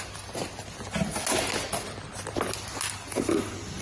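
Scattered knocks and clicks, about six over four seconds, of people handling the table frame and its cardboard packing during assembly.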